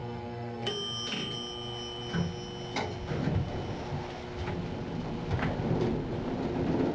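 Elevator arrival chime: a single bell-like ding about half a second in that rings and fades over a few seconds. The doors then slide open, with shuffling and a few footsteps as one rider steps out.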